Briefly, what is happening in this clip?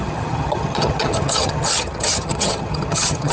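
Socket ratchet on an extension clicking as the mounting nuts on a Honda HRB215 lawnmower engine's air-cleaner base are tightened. A few clicks come early.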